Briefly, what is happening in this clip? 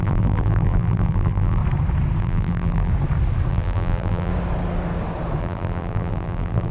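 Wind buffeting the camera's microphone with a steady low rumble, over the rough crunch of mountain-bike tyres rolling on a gravel track.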